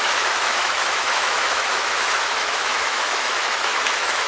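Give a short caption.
Steady rain falling on a perspex shed roof: a dense, even hiss of drops on the plastic sheeting, with the odd sharper single drop tick standing out.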